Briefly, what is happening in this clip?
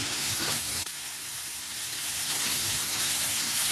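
Sliced radish, onion and tomato sizzling in oil in a frying pan as they are stirred with a wooden spatula.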